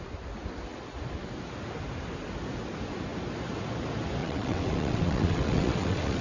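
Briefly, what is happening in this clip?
Ocean surf breaking and washing in over rock shelves and sand.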